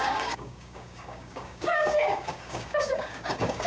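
A woman's distressed voice, crying out and sobbing in short, breathless cries with pauses between, loudest near the end.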